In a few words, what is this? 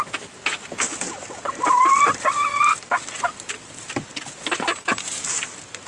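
chicken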